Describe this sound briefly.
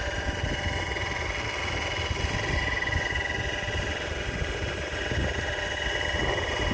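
Radio-controlled Roban AS350 Squirrel scale helicopter in flight.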